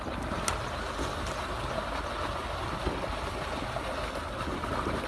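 Steady outdoor background noise, an even hiss with no distinct source, broken by one short sharp click under a second in.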